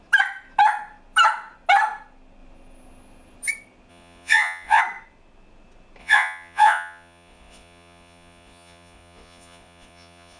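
Pet dog barking about nine times in short, sharp runs, then stopping, set off by the sound of the fireworks.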